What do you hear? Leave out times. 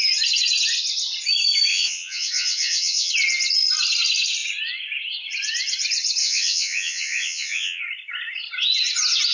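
Dense songbird chorus, many songs overlapping: quick chirps and sliding whistles.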